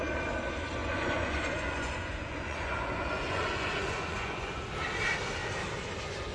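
Boeing 757 freighter landing on the runway, its jet engines heard from a distance: a steady rushing noise with faint whining tones that slowly fall in pitch.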